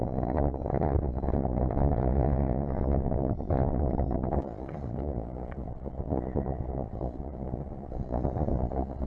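Wind rushing over the microphone of a paraglider pilot's helmet or harness camera in flight. Through it come the short, faint, high beeps of a paragliding variometer, coming closer together near the end; a variometer's beeping signals that the glider is climbing in lift.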